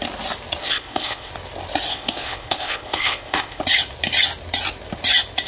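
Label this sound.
ladle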